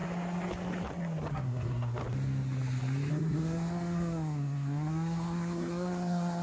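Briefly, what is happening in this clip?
Mercury outboard motor driving a water-jet boat at speed, its pitch dropping and climbing again several times as the throttle is eased and opened, over a steady hiss.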